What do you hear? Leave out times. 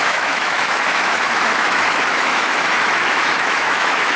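Audience applause: many people clapping in a large hall, breaking out at once and holding steady.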